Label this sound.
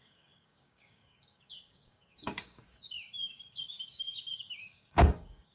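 car door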